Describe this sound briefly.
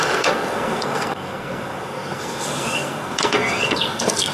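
Scattered clicks and light knocks of hands and a screwdriver working in an RV furnace's outside access compartment as an inner cover plate comes out, with a couple of short faint bird chirps.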